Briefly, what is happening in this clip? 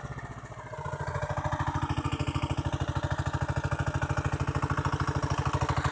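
KAMCO power tiller's single-cylinder diesel engine running steadily with a fast, even firing beat while its rear rotary tiller works the soil.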